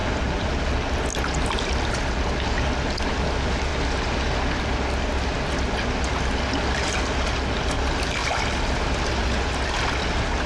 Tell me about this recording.
sitting on banks of the Mur close to the watermill